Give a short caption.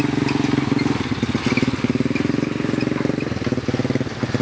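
A small engine running steadily.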